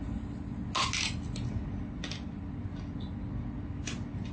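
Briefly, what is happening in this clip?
Close-miked eating sounds: a person chewing and handling food with the fingers.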